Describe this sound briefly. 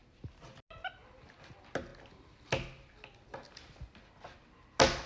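A hard plastic container and its lid knocking and clattering on a wooden floor as a capuchin monkey handles them: a string of irregular sharp knocks.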